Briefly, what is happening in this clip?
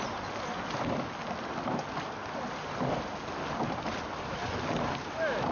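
A rowing eight racing past.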